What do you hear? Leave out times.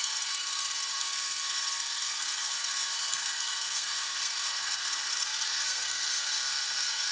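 Electric angle grinder with an abrasive disc grinding the welded steel hub bore of a tractor wheel plate as the plate turns on a lathe.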